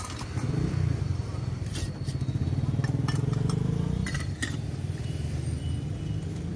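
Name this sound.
metal utensils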